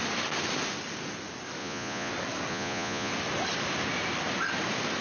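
Small waves breaking and washing up on a sandy shore: a steady surf hiss that swells about half a second in, then eases.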